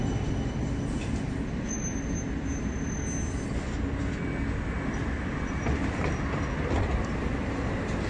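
CAF Urbos 100 tram running on its rails with a steady low rumble. A brief thin high tone sounds about one and a half to three and a half seconds in, and two sharp clicks come near the end.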